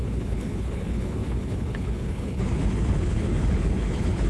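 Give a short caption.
Cabin noise inside a Boeing 737-800 on final approach with flaps extended.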